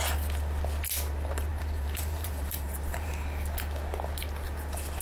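Close-up eating sounds of grilled shellfish: chewing, with scattered small clicks and crackles from the shell being handled and picked at, one sharper click about a second in, over a faint steady hum.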